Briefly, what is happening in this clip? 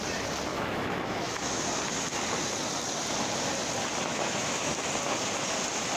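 Heavy rain pouring down steadily onto a wet street, a dense even hiss of falling water.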